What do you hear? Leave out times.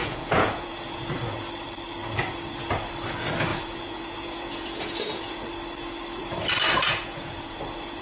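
Kitchenware being handled off to the side: a dozen or so scattered knocks and clinks at uneven intervals.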